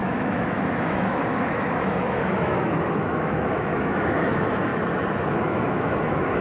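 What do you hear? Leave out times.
Large hose-fed gas torch burning with an open blue flame, a loud steady rushing hiss as it heats a bronze casting for a patina.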